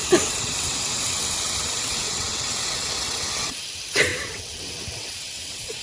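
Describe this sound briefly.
Meat and vegetables sizzling in a frying pan on a portable gas stove.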